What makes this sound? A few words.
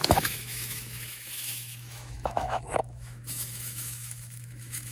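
plastic bag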